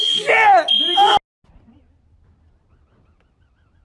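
Fire alarm sounding a steady high tone that breaks off and comes back in short stretches, with a man laughing over it. Both cut off abruptly about one and a half seconds in, and near silence follows.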